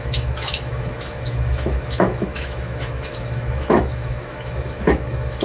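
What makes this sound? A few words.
tableware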